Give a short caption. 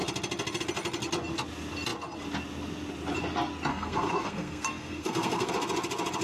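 Soosan SB81 hydraulic breaker on a Doosan DX225LCA excavator hammering rock in rapid, continuous blows, with a few brief pauses, over the excavator's diesel engine running.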